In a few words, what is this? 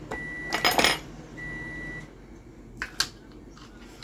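microwave oven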